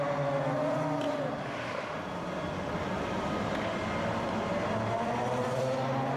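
Youth electric ATVs (CFMOTO EV110) driving around, their electric motors whining in a pitch that falls and rises again twice as they slow and speed up.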